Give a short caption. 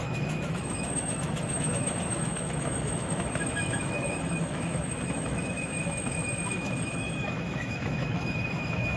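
Miniature 10¼-inch gauge railway carriage rolling along the track behind a steam locomotive, a steady rumble of wheels on rails.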